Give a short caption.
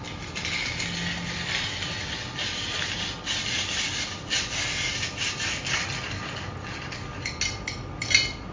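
ALISKID rotary grater with a metal drum, hand-cranked to shred carrot.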